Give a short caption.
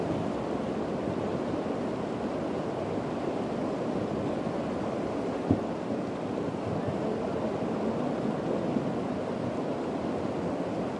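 Steady rush of flowing river water close to the microphone.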